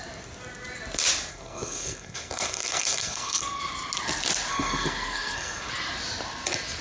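Trading cards and plastic packaging handled on a wooden table: a sharp tap a little under a second in, then a second or so of crinkling plastic wrapper, with a few light clicks after it.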